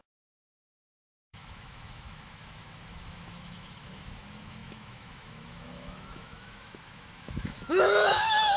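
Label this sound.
static noise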